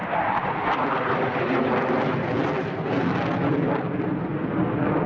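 The single RD-93 turbofan of a JF-17 Thunder fighter jet manoeuvring overhead: steady jet engine noise.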